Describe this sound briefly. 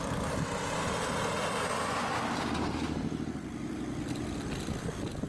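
Rush of wind and road noise building as an electric bicycle on a 1000 W rear hub motor accelerates under throttle.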